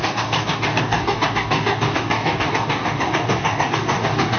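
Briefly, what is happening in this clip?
Baldwin 2-8-0 steam locomotive 734 working toward the listener.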